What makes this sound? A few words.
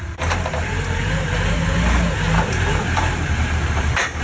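engine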